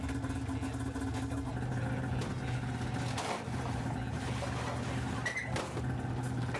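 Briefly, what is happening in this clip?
2003 Polaris RMK 700's carbureted two-stroke engine running steadily.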